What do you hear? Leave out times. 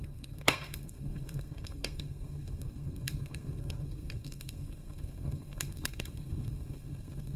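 Wood campfire crackling, with a low steady rumble under a constant scatter of small snaps. Three louder pops stand out.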